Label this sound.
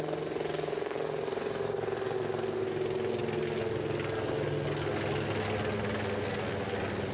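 helicopter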